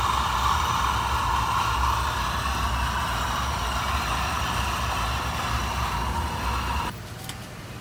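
Steady mechanical hum with a hiss on top, which cuts off abruptly about seven seconds in. Quieter background follows, with a couple of light knocks.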